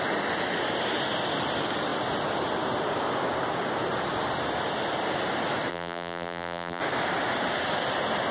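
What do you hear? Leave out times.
Fast-flowing river rushing steadily over rocks and through small rapids.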